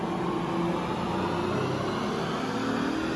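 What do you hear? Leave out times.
Honda Accord V6 at full throttle on a chassis dynamometer, on its stock calibration.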